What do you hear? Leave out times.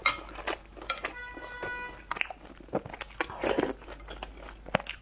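A person biting into and chewing crispy battered fried food, close to the microphone: irregular crunches with wet chewing between them.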